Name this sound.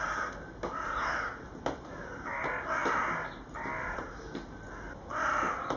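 bird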